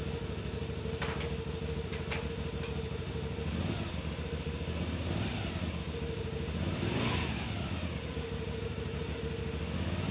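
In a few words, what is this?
motorcycle engine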